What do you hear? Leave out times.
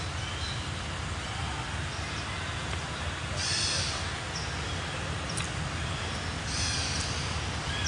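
Outdoor ambience of birds calling over a steady low rumble.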